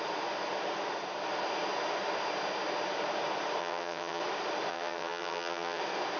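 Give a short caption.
CC 203 diesel-electric locomotive standing with its engine and cooling fans running, a steady loud whirring hum.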